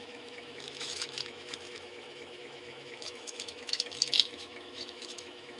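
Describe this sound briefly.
Hands squeezing and packing a garlic-and-onion stuffing into raw pork belly.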